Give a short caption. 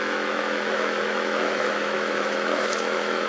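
A running engine.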